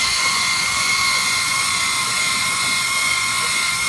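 Two LEGO Mindstorms EV3 motors running steadily, set to nearly equal speeds (100 and 98), turning the gears that drive a pantograph drawing arm: a steady, even, high-pitched electric motor and gear whine.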